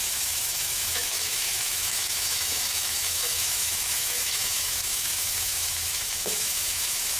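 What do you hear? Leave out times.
Meat sizzling steadily over a charcoal grill, with a few light clicks.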